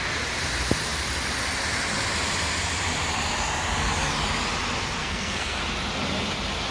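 Steady hiss of rain falling, with car tyres swishing on the wet road. A single sharp click about half a second in.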